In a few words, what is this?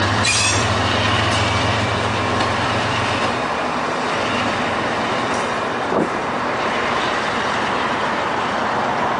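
commuter train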